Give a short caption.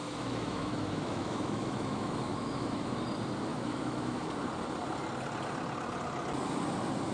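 Busy street traffic: motorcycles, scooters and buses passing in a steady stream of engine hum and tyre noise, with occasional horn toots.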